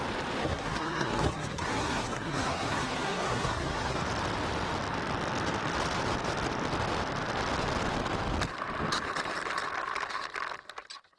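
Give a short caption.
Rushing wind over a model plane's nose-mounted camera with the steady whine of the twin motors and propellers.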